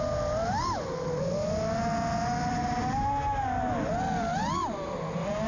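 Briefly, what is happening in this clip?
FPV quadcopter's electric motors and propellers whining, the pitch swooping up and down with the throttle.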